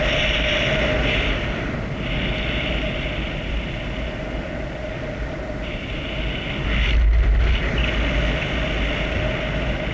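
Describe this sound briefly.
Wind buffeting the microphone of a paraglider's onboard camera in flight.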